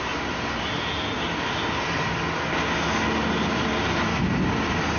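Distant thunder rumbling low, swelling briefly past halfway and rising to its loudest roll near the end, over a steady hiss.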